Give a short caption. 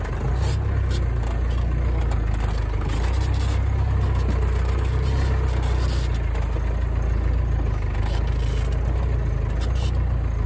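A vehicle engine running steadily, with a heavy low rumble.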